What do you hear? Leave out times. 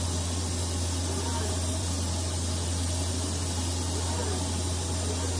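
Steady machine noise from a 5-axis DED hybrid machine laser cladding: a low hum under an even hiss, with faint tones that shift up and down over it.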